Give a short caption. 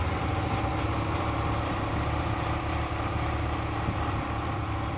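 Log truck's diesel engine running at a steady speed, heard from inside the cab.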